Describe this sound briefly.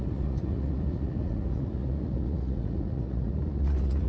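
Cabin noise of an Airbus A321neo on final approach: a steady low rumble of airflow and the Pratt & Whitney geared turbofan engines.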